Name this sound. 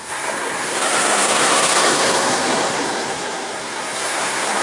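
ocean waves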